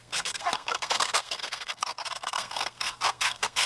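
Scissors cutting through a sheet of paper: a quick, irregular run of crisp snips.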